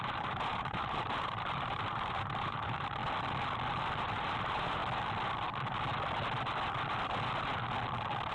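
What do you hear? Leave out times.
Wind rushing steadily over a helmet camera's microphone, a loud, even rush with no break.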